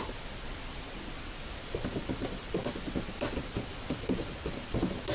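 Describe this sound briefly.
Computer keyboard being typed on: faint, irregular keystroke clicks.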